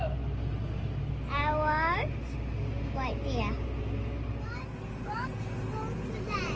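Massey Ferguson 7615 tractor engine running as a steady low drone inside the cab. About four and a half seconds in, its deepest hum drops away and the engine note changes.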